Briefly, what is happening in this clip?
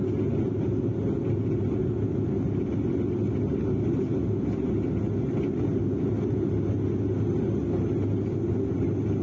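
Cabin noise of a De Havilland Q400 turboprop on final approach: the loud, steady low drone of its two turboprop engines and propellers heard through the fuselage, with a constant low hum underneath. It stays even throughout, with no touchdown bump.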